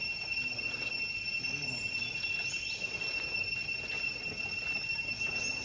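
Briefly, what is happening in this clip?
A steady, high-pitched insect drone that holds one pitch with a fainter overtone above it, over a low rustling background.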